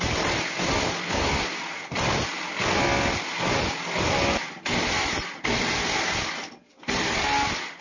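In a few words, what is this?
demolition hammer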